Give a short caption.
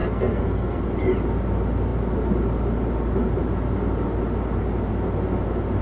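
Osaka Metro 66 series subway train running slowly, heard from inside the car: a steady rumble of wheels and motors.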